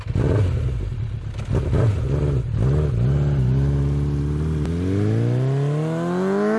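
Motorcycle engine revved in a few sharp blips, then running steadily, then accelerating with a long, even rise in pitch through the last couple of seconds.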